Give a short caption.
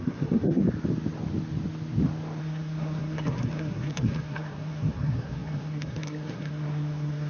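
A revolver being unloaded and reloaded by hand.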